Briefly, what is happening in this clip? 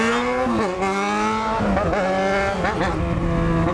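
Yamaha XJ6's inline-four engine, running through a straight pipe with no muffler, revving hard as the motorcycle accelerates.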